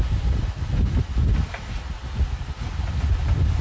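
Low, uneven rumbling noise on the microphone while a machete and its cord-wrapped wooden sheath are handled and turned over on a workbench.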